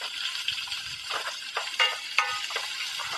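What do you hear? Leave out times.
Sliced onions and curry leaves sizzling in hot oil in a metal pan, sautéing. The pan is stirred, with irregular scraping clicks against the metal over a steady hiss.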